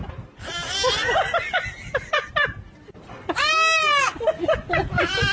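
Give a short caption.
A young goat kid bleating and a toddler shrieking back at it, trading about six calls in turn with short gaps between them. Some calls are smooth and arching, others wavering and shaky.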